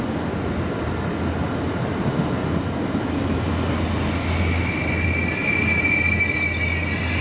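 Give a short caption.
A moving S-Bahn electric train.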